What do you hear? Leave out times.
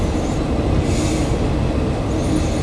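Empty autorack freight cars rolling past, a steady low rumble of steel wheels on the rails.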